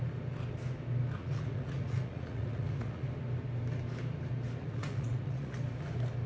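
Scissors snipping and sliding through shiny metallic paper, with scattered short cuts and crinkles, over the steady low hum of a bathroom exhaust fan.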